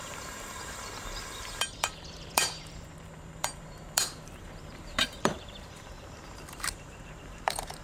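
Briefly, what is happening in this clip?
Egg frying in a sauce in a steel pan with a steady sizzle.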